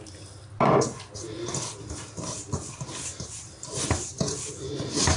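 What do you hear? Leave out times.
Hands mixing water into flour in a stainless steel bowl to make a stiff dough: irregular squishing and scraping of the wet flour against the metal.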